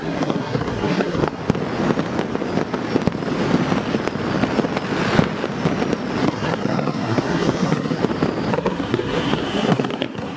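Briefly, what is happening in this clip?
Dense, unbroken barrage of fireworks and firecrackers going off all across a city, many bangs and crackles overlapping with no pause, with a few faint whistles falling in pitch.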